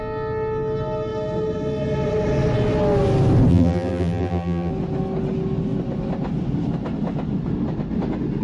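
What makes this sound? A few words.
train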